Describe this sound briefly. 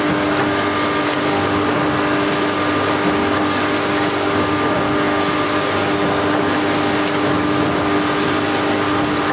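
Vertical form-fill-seal packing machine running: a steady hum of several tones.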